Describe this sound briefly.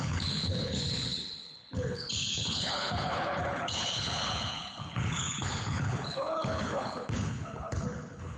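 A basketball bouncing repeatedly on a hardwood gym floor during play, with shoes squeaking and players' voices in the hall.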